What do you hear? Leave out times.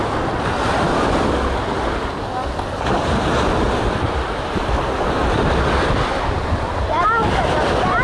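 Small waves washing and breaking on a sandy beach, with wind buffeting the microphone as a steady rumble, and scattered voices of beachgoers.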